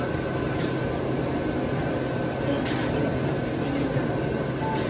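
Steady ambience of a busy indoor shopping area: a constant ventilation-like hum with faint distant voices.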